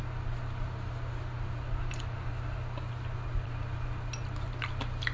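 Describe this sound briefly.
Close-miked wet chewing and gnawing on a braised chicken foot, squishy mouth sounds with a few short sharp clicks as the meat is worked off the small bones, over a steady low hum.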